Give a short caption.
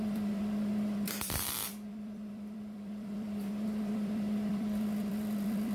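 MIG welder laying welds on rocker-panel sheet steel: a steady crackle from the arc over a constant low hum.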